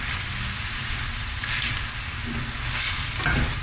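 Peppers and zucchini spaghetti sizzling in a hot stainless steel pan while a wooden spatula stirs and turns them, with a few louder stirring strokes about halfway through and near the end.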